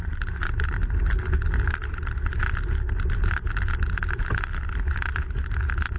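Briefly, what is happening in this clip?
Steady riding noise of a bicycle on packed snow heard through a bike-mounted camera: a heavy low rumble of wind and tyre noise, with frequent small clicks and rattles.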